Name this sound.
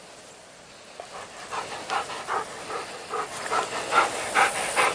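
dog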